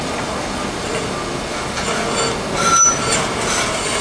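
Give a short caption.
A low steady background hum.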